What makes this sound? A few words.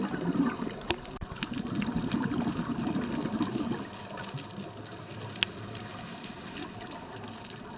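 scuba bubbles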